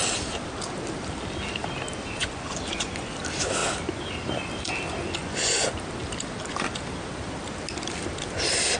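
Instant noodles being eaten with chopsticks: quiet chewing broken by several short, noisy slurps spread through.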